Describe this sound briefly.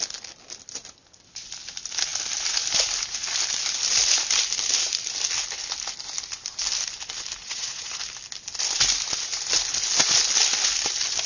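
Clear cellophane wrap crinkling as it is pulled and worked off a plastic tray of diamond painting drill bags.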